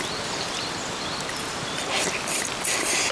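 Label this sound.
slurping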